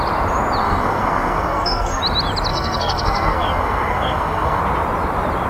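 Small birds chirping, with short high calls throughout and one rapid trill about two seconds in, over a steady low outdoor rush.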